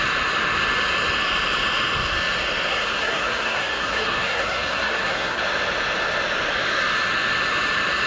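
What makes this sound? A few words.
heat gun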